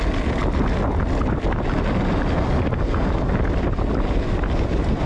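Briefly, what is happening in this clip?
Wind rushing over the microphone while riding: a loud, steady rush with a heavy low rumble.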